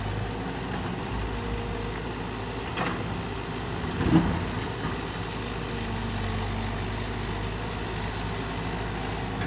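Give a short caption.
Caterpillar 312 hydraulic excavator's diesel engine running steadily as it digs, its tone shifting slightly with the work. A few short knocks come through.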